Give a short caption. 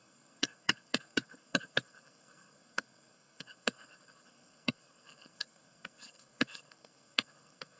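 Stylus tip tapping and scratching on a tablet while handwriting: faint, irregular sharp clicks in quick clusters.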